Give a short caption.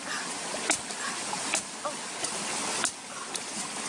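Machete chopping into the fibrous husk of a green coconut.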